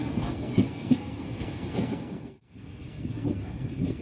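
Passenger train of LHB coaches rolling along a station platform, a steady rumble with irregular wheel knocks. About halfway through, the sound cuts out briefly and comes back as the running noise heard from the open doorway of the moving train.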